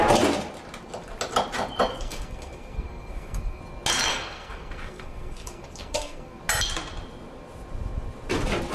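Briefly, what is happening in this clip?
Hammer blows chipping away ceramic wall tile and the cement wall behind it. A few scattered strikes come first.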